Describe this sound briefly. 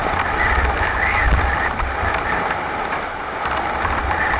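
Wind buffeting the microphone of a camera on a mountain bike descending a dirt trail, with tyre roar over dirt and leaves and the bike rattling and clicking over bumps.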